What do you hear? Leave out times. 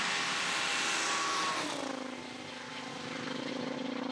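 Peugeot 207 S2000 rally car's two-litre four-cylinder engine at racing revs, its pitch climbing and falling through gear changes as it drives past.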